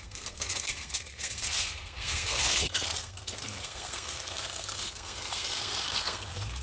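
Aluminium foil crinkling and crackling as hands fold and press it around a parcel, in irregular bursts, loudest about two and a half seconds in.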